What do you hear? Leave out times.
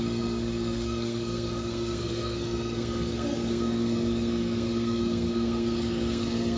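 Hydraulic scrap metal baler's power unit running: a steady hum with a constant thin whine from the motor and pump.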